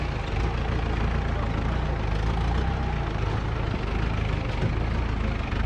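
Off-road jeep's engine running steadily, a deep continuous drone under a dense, even noise.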